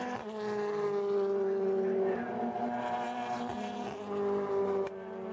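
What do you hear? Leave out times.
British Touring Car Championship race cars' 2.0-litre turbocharged engines running hard through a corner. The engine note holds steady and steps suddenly in pitch several times.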